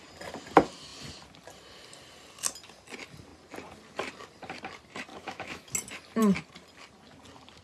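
A crisp bite into a pickled cucumber about a second in, then close-up chewing with a few smaller crunches and mouth clicks.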